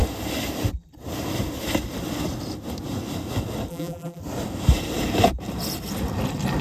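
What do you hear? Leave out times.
Scraping and rubbing of a toy elevator car being moved through its shaft by hand and string, with scattered knocks.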